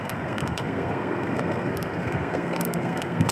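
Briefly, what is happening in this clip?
Skate tool and truck hardware being worked by hand: irregular light metallic clicks and clinks as the tool's socket meets the axle nut and truck.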